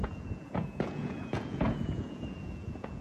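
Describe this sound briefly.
Aerial firework shells bursting in quick succession: sharp bangs over a continuous rumble and crackle.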